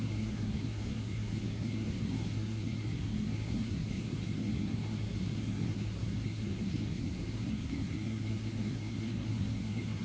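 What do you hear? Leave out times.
Steady cabin hum inside a Boeing 777-300ER as it taxis, its GE90 engines running low with a faint steady high whine over the drone.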